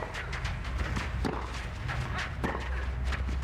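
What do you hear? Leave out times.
Tennis rally.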